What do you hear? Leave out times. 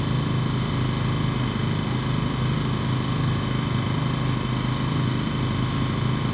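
Steady low mechanical drone, like an engine or generator running at an even pace without change.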